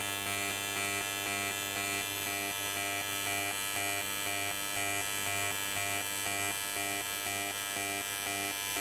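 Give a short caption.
AC TIG welding arc on 6061 aluminum, buzzing steadily at the 100 Hz AC frequency.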